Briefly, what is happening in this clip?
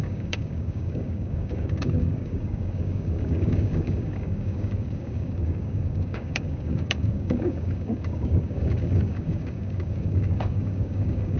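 Steady low rumble of a car driving on a wet road, engine and tyre noise heard from inside the cabin, with a few faint ticks scattered through it.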